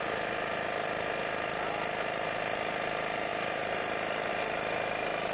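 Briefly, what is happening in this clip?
Diesel engine of the excavation machinery running steadily.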